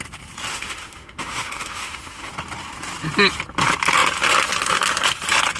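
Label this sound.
paper bag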